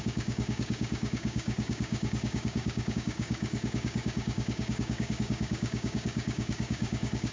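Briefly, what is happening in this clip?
Keeway TX200's single-cylinder four-stroke engine, breathing through an aftermarket KOZI muffler on stainless steel Demak piping, idling steadily.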